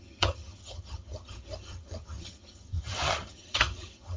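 Plastic rolling pin rolling out pastry dough on a plastic chopping board: a soft rubbing swish about three seconds in, with a sharp knock about half a second in and another just before the end.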